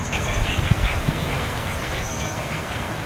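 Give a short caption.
Acorn woodpeckers calling: faint, raucous repeated calls mixed with short high chirps.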